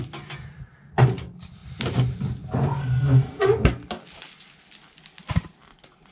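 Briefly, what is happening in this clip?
Wood and metal knocking and clattering as a gloved hand arranges wood and coals in the firebox of a small wood stove.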